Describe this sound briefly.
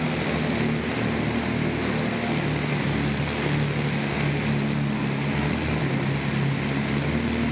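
Heavily modified diesel sport-class pulling truck under full throttle, dragging a weight-transfer sled: a loud, steady engine note held at near-constant pitch, with black smoke pouring from its exhaust stack.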